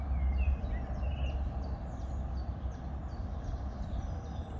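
Outdoor ambience with small birds chirping and singing in short high notes, busier from about two seconds in, over a steady low rumble.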